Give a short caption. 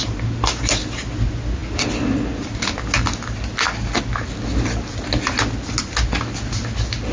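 Origami paper being folded and creased by hand: quiet, irregular crinkles and sharp ticks of the paper, scattered throughout with short pauses.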